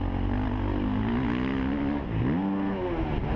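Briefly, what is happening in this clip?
Motocross bike engine at speed, heard close up from a camera on the bike, revving up and down without a break as the rider works the throttle and gears.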